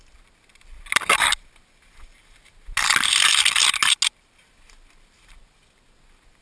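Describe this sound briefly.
Leaves and branches scraping against a helmet-mounted camera as a mountain bike pushes through overgrowth.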